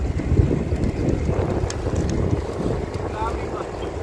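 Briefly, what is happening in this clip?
Wind noise on the microphone of a camera moving along a road, a steady low rush that swells and dips slightly.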